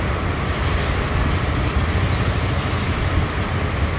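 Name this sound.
steam iron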